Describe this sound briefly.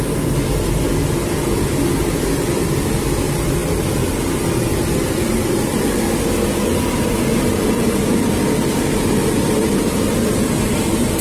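Large commercial bread-dough mixer running steadily, its motor and turning bowl making a constant low mechanical drone as the dough hook works a big batch of dough.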